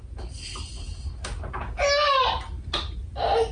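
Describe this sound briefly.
An animal crying out off camera.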